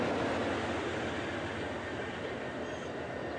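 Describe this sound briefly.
Amtrak Superliner bilevel passenger cars rolling past as the train pulls out.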